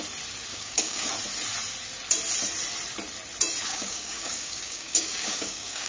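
Metal spatula scraping against a metal wok as fried green banana pieces and fish are stirred and fried down in spiced oil, which sizzles steadily. There are four scraping strokes about a second and a half apart, each followed by louder sizzling.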